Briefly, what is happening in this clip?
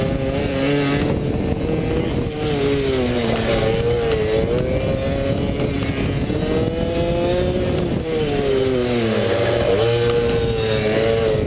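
Pit bike's single-cylinder four-stroke engine at racing speed, heard onboard: the engine note drops each time the throttle is closed for a corner and climbs again as the bike accelerates out, over and over.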